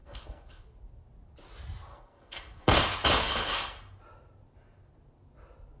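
A 135-lb barbell with rubber bumper plates dropped onto rubber floor mats after a squat clean. It lands with a loud crash about two and a half seconds in, hits again a moment later on the bounce, and the plates rattle away over about a second.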